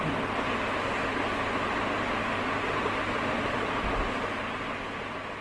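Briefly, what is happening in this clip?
Steady rushing background noise with a faint low hum, like a running fan or air conditioner.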